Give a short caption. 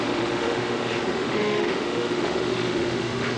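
Steady mechanical hum of a running machine at constant pitch, with three brief hissing surges over it.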